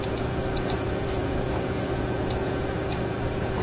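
Several light computer mouse clicks, some in quick pairs, over a steady low background hum.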